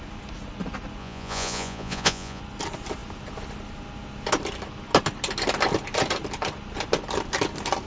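Rummaging through makeup products: plastic cases and containers clicking and clattering against each other. A few separate clicks come first, then a dense run of clatter over the second half.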